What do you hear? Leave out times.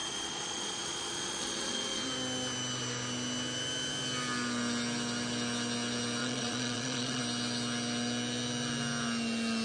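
Ryobi RRT1600-S 1600 W plunge router motor running at speed with a steady high whine.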